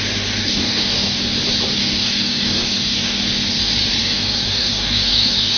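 A steady high hiss of background ambience, with a faint low hum beneath it that shifts slightly about half a second in and again near the middle.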